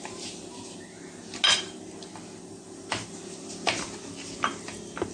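Knife cutting boiled chicken livers on a wooden cutting board: one sharp knock about one and a half seconds in, then a few lighter clicks and taps of the blade on the board.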